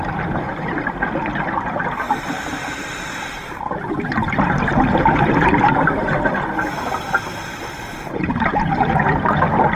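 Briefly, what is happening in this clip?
Scuba diver breathing through a regulator underwater: a short hiss on each inhale.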